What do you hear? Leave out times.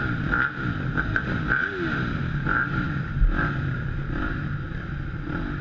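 Several off-road motorcycle engines idling together.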